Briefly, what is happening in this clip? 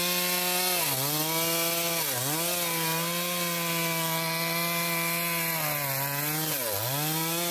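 Stihl MS 382 two-stroke chainsaw running at full throttle while cutting into the trunk of a large rain tree.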